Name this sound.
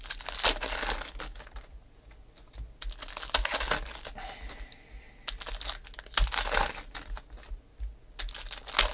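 foil wrapper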